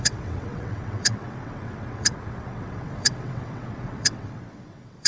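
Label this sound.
clock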